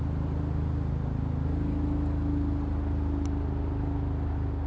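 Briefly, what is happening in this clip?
Steady road traffic rumble from passing vehicles.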